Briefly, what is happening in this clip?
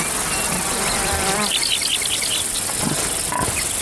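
Outdoor wildlife ambience.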